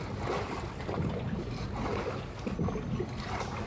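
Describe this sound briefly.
Small tour boat moving slowly along a canal: a steady low rumble, with water splashing against the hull a handful of times at uneven intervals.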